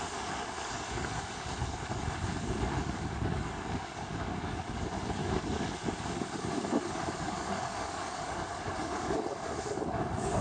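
Wind blowing across the microphone with a steady rushing noise and an uneven low rumble, with the wash of sea surf behind it; it gets louder about ten seconds in.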